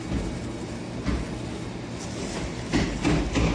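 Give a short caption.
Steady low hum of bakery machinery.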